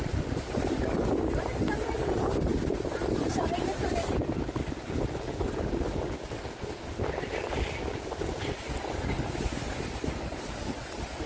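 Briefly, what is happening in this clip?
Gusty wind rumbling on the microphone, rising and falling unevenly.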